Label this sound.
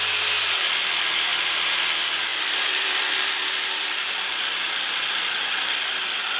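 jigsaw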